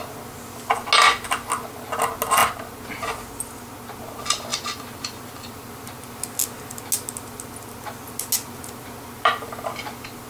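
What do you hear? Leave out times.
Small metal assembly hardware clicking and clinking as pieces are handled and fitted onto bolts.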